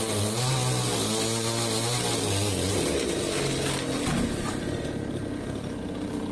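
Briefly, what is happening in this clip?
Chainsaw cutting through a neem tree trunk.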